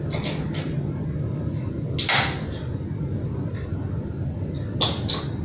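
Short clicks and knocks of parts being handled at a mountain bike's stem and steerer, with one sharp click about two seconds in and a couple of lighter ones near the end, over a steady low hum.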